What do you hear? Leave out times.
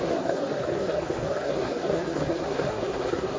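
Covered metal cooking pot boiling over a wood fire in a mud stove: a steady bubbling with scattered small pops.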